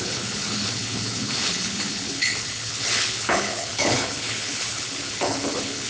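Boiled taro (arbi) pieces sizzling in hot oil and spices in a frying pan. The sizzle sets in suddenly as they go in and stays steady, while a steel spoon stirs them, knocking and scraping against the pan a few times.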